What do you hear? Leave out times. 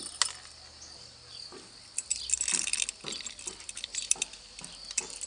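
Scattered clinks, taps and knocks of hands-on food preparation, glass jars and utensils being handled.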